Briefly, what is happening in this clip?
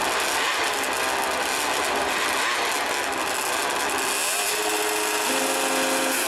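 Two-stroke drag-racing motorcycle engines revving hard at the starting line with a high, buzzing note.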